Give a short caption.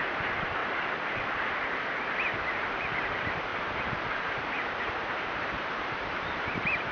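A large flock of ducks feeding: a steady, dense mass of quacking and chatter, with a few higher single calls scattered through it.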